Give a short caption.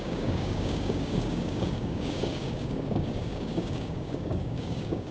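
Gale-force wind and heavy rain, a dense steady rushing noise.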